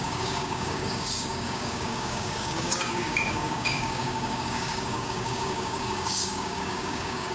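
Automatic four-head oil filling and capping machine running: a steady mechanical hum with a thin high whine. Two short hisses break in, about half a second in and again near the end, and there are a few sharp clicks and small metallic clinks around the middle.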